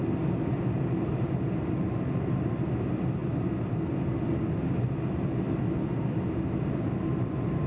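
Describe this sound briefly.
Cabin noise of a Boeing 747-400 in descent, heard from a window seat.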